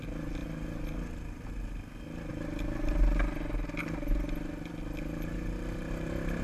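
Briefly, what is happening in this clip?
Dirt bike engine running while ridden on a motocross track, its pitch rising and falling with the throttle, with wind noise on the helmet-mounted microphone.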